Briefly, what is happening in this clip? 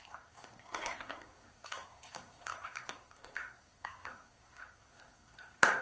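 A dog crunching and chewing a green dental chew stick: sharp, irregular crunches with short quiet gaps, a few much louder bites among softer ones.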